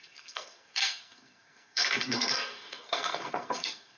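Plastic soda bottle being handled and its screw cap twisted open: two sharp clicks in the first second, then bursts of crackling plastic about two seconds in and again a little after three seconds.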